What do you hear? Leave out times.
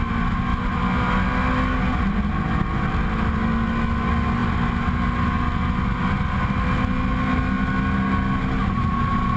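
Ferrari 430 GT3's V8 engine under hard acceleration, heard from inside the cockpit: its pitch climbs steadily through each gear and falls suddenly at several upshifts, over a rumble of road and wind noise.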